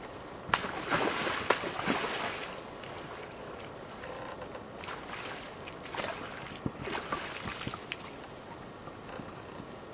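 Bull elk drinking at a shallow pond's edge: faint sloshing and splashing of water, with scattered sharp clicks and knocks, the loudest just under half a second in.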